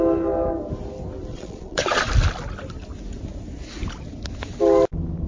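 A horn sounds one long steady chord that fades out about a second in, with a sharp knock about two seconds in. A brief second blast of the same chord comes near the end and cuts off abruptly.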